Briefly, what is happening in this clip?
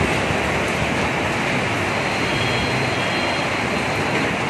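Steady rushing background noise with no clear source, with a few faint, brief high tones above it.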